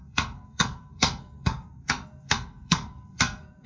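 Mallet hammering on a Siebenrock exhaust-nut wrench fitted to a BMW Airhead's finned star exhaust nut, about ten steady blows at a little over two a second, each with a short metallic ring. The nut is seized and does not seem to be moving.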